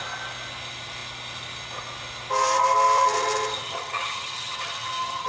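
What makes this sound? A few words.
model train whistle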